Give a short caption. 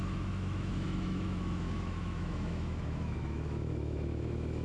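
2014 BMW R nineT's air/oil-cooled boxer twin running on the move.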